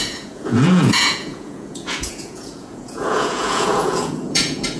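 Cutlery and plates clinking during a meal, with a short rising-then-falling hum about a second in and a soft rustle from about three seconds in.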